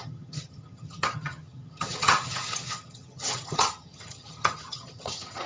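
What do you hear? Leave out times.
Irregular small clicks, taps and rustles from handling close to the microphone, over a faint low steady hum.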